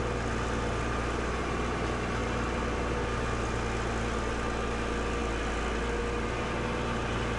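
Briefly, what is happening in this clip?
Gleaner F combine running steadily: a loud, even engine and machinery drone with a constant low hum.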